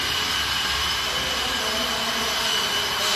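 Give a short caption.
A steady high-pitched motor whine over a continuous hiss, unchanging.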